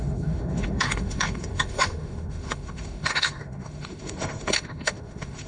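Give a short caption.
Irregular sharp clicks, light metallic taps and scrapes as a gloved hand works the hoses, clips and electrical connector around an engine's EGR valve.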